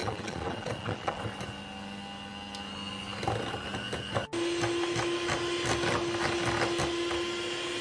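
Electric hand mixer running, its beaters whirring through a thick yolk, sugar and cornflour batter in a glass bowl, with many small clicks as the beaters tap the bowl. The motor hum breaks briefly about halfway, and its pitch drops near the end as it slows.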